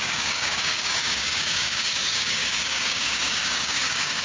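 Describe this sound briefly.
Small jet turbines of a flying jet suit running steadily: a loud, even rushing hiss.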